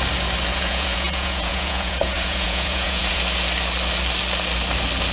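Buttered bread slices sizzling steadily in a hot nonstick frying pan, with one light tap about two seconds in.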